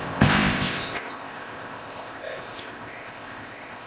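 A sudden loud burst of noise about half a second in, dying away within a second, followed by a steady hiss.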